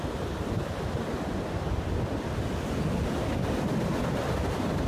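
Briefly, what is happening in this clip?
Ocean surf: small waves breaking and foam washing up the beach, a steady rushing wash that swells and eases gently.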